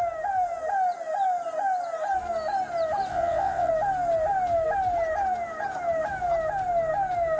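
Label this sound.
siren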